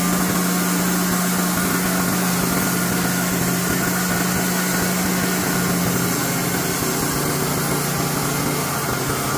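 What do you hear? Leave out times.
Wood-Mizer LT40 portable band sawmill running, its Honda gasoline engine holding a steady pitch while the band blade saws through white cedar.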